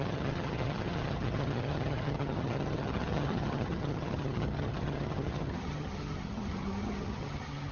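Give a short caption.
Loud, steady roar of helicopter turbines and rotors on a carrier flight deck.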